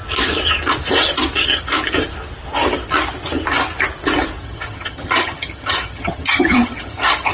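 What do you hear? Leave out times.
Close mouth sounds of a person chewing a mouthful of maratang noodles: soft, irregular wet clicks and smacks.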